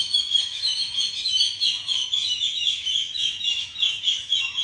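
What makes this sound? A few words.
animal call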